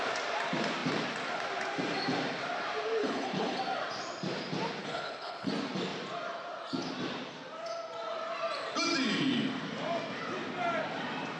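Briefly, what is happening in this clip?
Basketball being dribbled on a hardwood court, irregular thuds of the ball, amid voices and crowd noise in a large arena.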